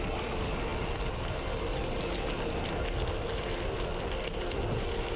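Gravel bike rolling along a forest gravel trail on Panaracer GravelKing SS 38 mm tyres: a continuous rumble and crunch of the tyres on gravel, mixed with wind noise on the action camera's microphone. A steady hum and small clicks run through it.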